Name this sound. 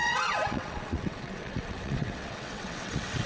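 police siren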